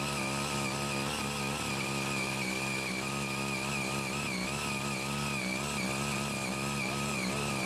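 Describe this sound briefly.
Small 5 hp engine of a CY80 mini rotary tiller running steadily under load while its six rotary tines work the soil.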